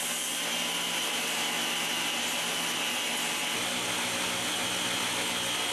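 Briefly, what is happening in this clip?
Belt grinder running with a workpiece pressed against the moving belt.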